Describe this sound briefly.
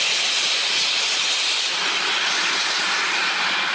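Steam locomotive 60163 Tornado, a Peppercorn A1 Pacific, blowing steam from its cylinder drain cocks in a long, loud hiss.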